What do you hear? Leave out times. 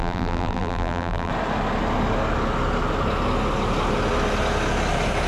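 Crawler bulldozer's diesel engine running loud and steady while the dozer pushes soil with its blade.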